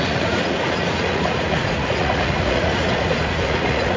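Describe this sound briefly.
Passenger coaches of an intercity Bangladesh Railway train rolling slowly past on the track, a steady, unbroken wheel-on-rail noise.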